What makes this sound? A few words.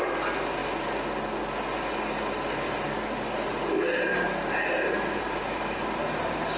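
voice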